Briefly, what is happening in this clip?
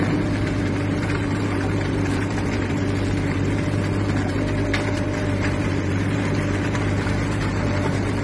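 A heavy machine's engine runs steadily.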